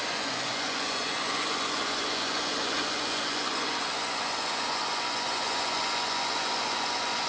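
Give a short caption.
TOS FNK 2 universal milling machine running under power, a steady mechanical hum.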